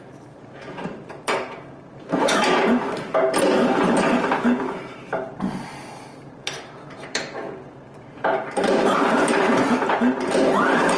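Metal tools clattering and rattling as a socket on a long extension swaps the spark plug on a Chinese Honda-clone small engine. For the last three seconds or so the engine is cranked by its recoil starter to show spark at the plug.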